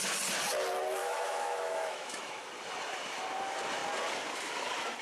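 A train of red Tait carriages passing at close range, with steady wheel and rail noise. A multi-note whistle sounds for about a second, starting just under a second in.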